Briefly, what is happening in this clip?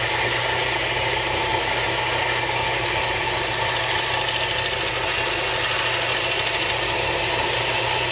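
Small bench belt sander running steadily.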